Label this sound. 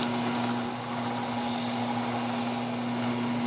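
milling machine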